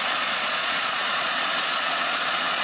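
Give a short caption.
A small gas-turbine jet engine, the gas producer of a turboshaft go-kart with no power turbine yet fitted, running steadily on a test stand.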